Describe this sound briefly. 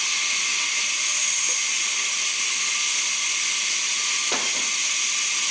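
Large vertical log band saw running and cutting lengthwise through a log as it is fed along the carriage: a steady, high-pitched hiss with a whine.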